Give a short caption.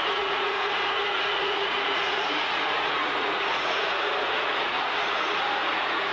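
Ice hockey arena crowd cheering and shouting steadily during a fight on the ice, single voices yelling through the dense din.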